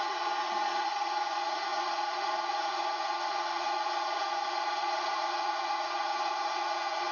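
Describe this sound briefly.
A 1 hp, 940 RPM electric motor running from a variable frequency drive and driving a vintage Karger lathe. It gives a steady whine of several fixed pitches that holds unchanged throughout.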